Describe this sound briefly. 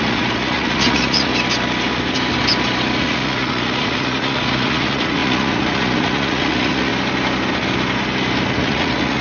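Fiat 640 tractor's four-cylinder diesel engine running steadily under load while pulling a mounted plough through the soil.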